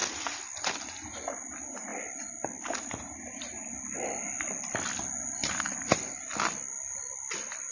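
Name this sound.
footsteps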